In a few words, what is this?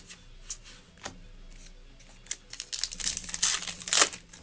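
card pack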